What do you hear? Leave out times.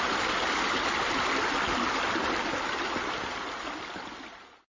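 Running water, a steady splashing flow.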